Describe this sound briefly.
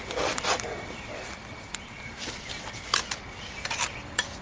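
Steel trowel scraping and clinking against stone as it fills in behind the step stones, in short scattered strokes.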